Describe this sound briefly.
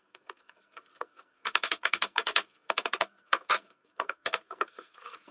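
A run of sharp knocks from a rubber mallet tapping glued wooden frame joints together.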